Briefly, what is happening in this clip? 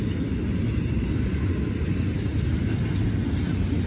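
Freight train passing at speed.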